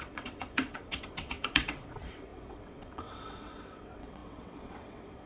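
Typing on a computer keyboard: a quick run of about twenty keystrokes for roughly two and a half seconds, then it stops.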